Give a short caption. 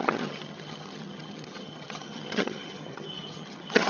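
Hands squeezing and crumbling clumps of blue-dyed powder.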